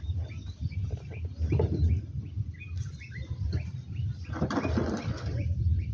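Small birds chirping repeatedly over a steady low buffeting rumble, with a brief noisy burst about four and a half seconds in.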